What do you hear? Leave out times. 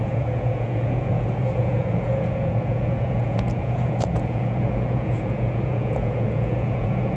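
Steady low hum of a large indoor hall's ventilation.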